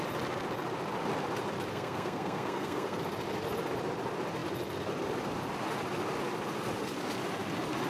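Cambodian bamboo train (norry) running at speed along the rails: a steady, loud rattling rumble from its wheels on the track and its small motor.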